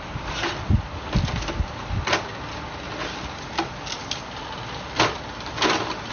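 Scattered clicks, knocks and light rattles of hard plastic parts being handled and unclipped inside an opened-up Epson C5290 inkjet printer.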